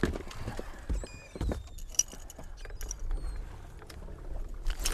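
Wind rumbling on the microphone and water slapping a boat hull, with a sharp knock right at the start. Short high chirping bird calls come about a second in and again near the end.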